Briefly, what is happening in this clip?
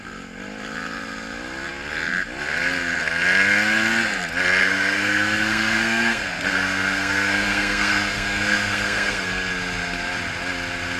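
2008 Honda CRF150R's single-cylinder four-stroke engine under way.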